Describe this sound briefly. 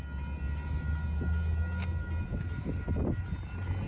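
Metra commuter train approaching and pulling into the station cab car first, on bi-level stainless coaches.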